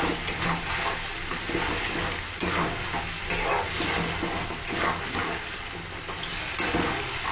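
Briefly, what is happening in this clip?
A spatula stirring and scraping a thick poppy-seed paste masala in a metal kadai, with the masala sizzling in oil underneath. There are frequent small clicks of the spatula against the pan.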